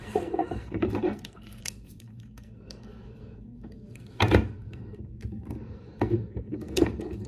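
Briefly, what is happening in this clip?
Clicking and tapping of die-cast and plastic action-figure parts being handled and fitted.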